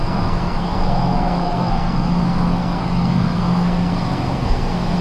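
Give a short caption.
A steady low mechanical hum over an even hiss.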